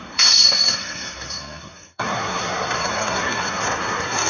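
A disc golf disc striking the metal chain basket about half a second in: a sharp hit with a ringing, rattling tail that fades over about a second and a half. After an abrupt cut, a steady outdoor rushing noise.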